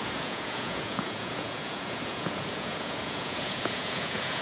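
Steady rushing roar of a tall waterfall heard across the gorge, with a few faint footsteps on stone steps.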